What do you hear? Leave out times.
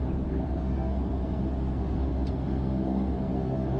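Cessna Caravan's Pratt & Whitney PT6A turboprop engine and propeller running steadily at taxi power, heard from inside the cabin as a deep, even drone with a thin high whine above it.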